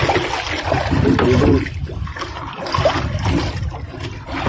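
Wet fishing net being hauled by hand into a small boat, water trickling and splashing off the mesh, with a sharp knock about a second in.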